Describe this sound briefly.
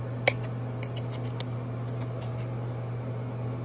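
Steady low mechanical hum, like a fan running.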